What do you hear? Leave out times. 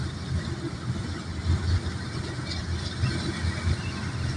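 Distant combine harvester running steadily while cutting a paddy field: a low, even engine rumble.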